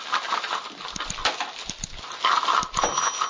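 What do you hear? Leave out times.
Clear plastic bag crinkling as it is handled, with the plastic toy food pieces inside shifting.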